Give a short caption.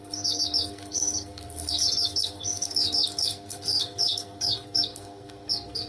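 Baby chicks peeping continuously: short, high cheeps that fall in pitch, coming in quick runs of several at a time.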